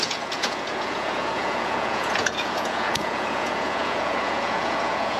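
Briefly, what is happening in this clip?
Heavy-duty wrecker's diesel engine running steadily.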